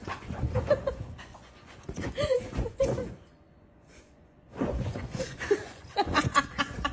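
Husky making short whining, talking-like vocal sounds mixed with panting, in three bursts with a quiet gap about three and a half seconds in.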